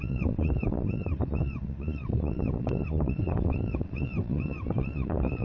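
An animal's high chirping call repeated evenly about three times a second, over a loud, uneven low rumbling noise.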